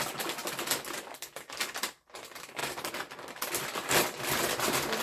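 Plastic bag crinkling and rustling as it is handled and opened, a dense, irregular run of crackles with a brief pause a little past two seconds in.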